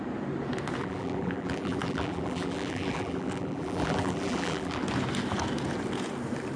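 Dry raw basmati rice grains rustling and crackling as a hand rakes through a pile of them, with irregular small clicks and a couple of sharper ones about four and nearly five and a half seconds in, over a steady low hum.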